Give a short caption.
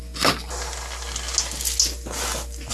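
Crushed peanuts tipped off a plastic cutting board into a stainless steel bowl.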